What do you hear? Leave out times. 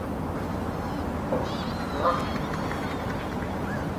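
Distant birds calling now and then: a few short calls scattered over a steady background hiss.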